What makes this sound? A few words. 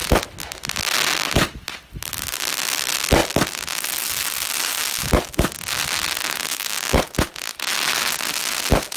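firework cake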